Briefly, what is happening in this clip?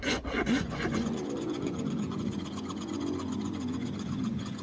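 Hand wood rasp filing a Siamese rosewood walking stick in repeated scraping strokes.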